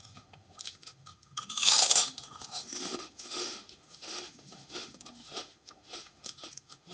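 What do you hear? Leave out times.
Close-up eating by hand: fingers mixing rajma curry into rice on a steel plate, with wet squishing and clicks, and chewing with crunches.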